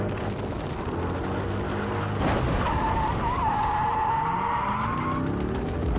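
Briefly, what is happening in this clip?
Corvette V8 revving up over and over while drifting, its tires squealing at times.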